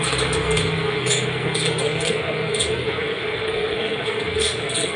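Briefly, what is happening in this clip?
Eating sounds: a person chewing and handling food, with scattered small clicks and taps, over a steady hum.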